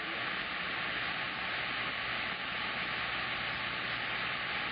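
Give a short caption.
Radio receiver static.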